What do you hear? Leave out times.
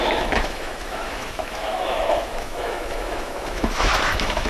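Footsteps crunching and shuffling over debris on the floor of a derelict building, with scattered sharp clicks and knocks and faint, indistinct voices.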